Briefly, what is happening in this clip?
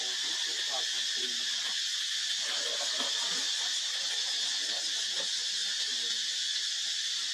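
A steady high-pitched drone that does not change, with faint voices underneath.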